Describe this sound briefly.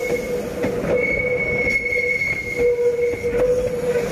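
Passenger train rolling past on a curve, its steel wheels squealing steadily against the rails over the rumble of the running gear.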